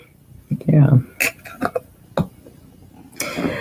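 A few sharp clinks of small hard objects handled on a tabletop, three of them spaced about half a second apart, then a short rustle near the end.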